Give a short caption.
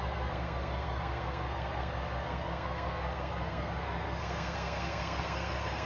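KiHa 120 diesel railcars idling steadily, a low, evenly pulsing engine note that holds the same level throughout.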